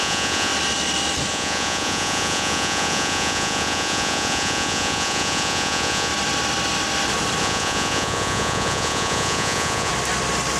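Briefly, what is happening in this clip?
Fire engines running steadily at a burning building: a continuous mechanical drone with steady whining tones, typical of truck engines and pumps working at a fire scene.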